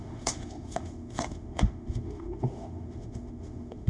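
Trading cards handled and tapped down on a tabletop: a run of short sharp taps about every half second, then a few faint shuffling sounds and a louder crackling burst about four seconds in.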